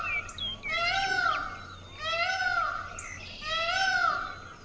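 Indian peafowl (peacock) calling over and over, about one call every second and a half, each call rising and then falling in pitch with a harsh, nasal edge.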